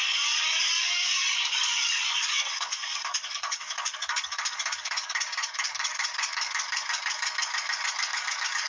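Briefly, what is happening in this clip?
Village mill machinery running with a fast, even mechanical beat, played back through a feature phone's small speaker, so it sounds thin with no bass.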